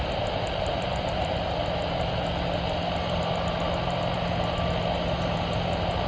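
Boeing 747-400 freighter's four jet engines running steadily at taxi power as the aircraft rolls slowly along the runway, a constant engine noise with a low hum underneath.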